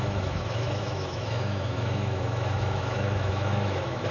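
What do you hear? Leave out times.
A steady low engine hum with a few faint, short, high chirps over it.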